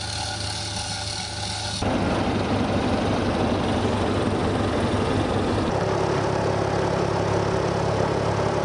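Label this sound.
engine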